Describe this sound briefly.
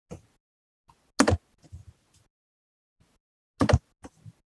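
A handful of sharp clicks and knocks from a computer keyboard and mouse.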